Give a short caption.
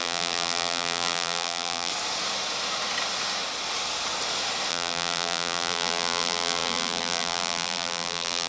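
Fendt 936 Vario and Fendt 714 Vario tractors working together under heavy load to pull a deep plough: a loud, steady diesel drone with a strong high turbo and fan hiss.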